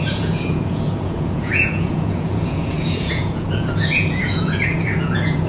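Pet parrots chirping in short calls, once about one and a half seconds in and in a quick run of chirps in the second half, over a steady low hum.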